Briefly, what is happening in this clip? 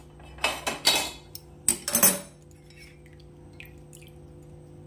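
Steel tea strainer, steel plate and ceramic cup clattering together as freshly strained tea is handled.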